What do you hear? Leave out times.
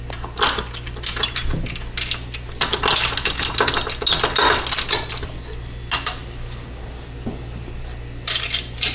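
Metal clicking and clinking of hand tools against bolts, a tab washer and an oil filter clamp bracket as they are fitted and tightened.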